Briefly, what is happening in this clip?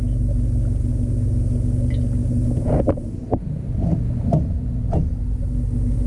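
Loud, steady low rumble and hum of an aquarium's water pump and air-bubble stream, heard through an underwater camera.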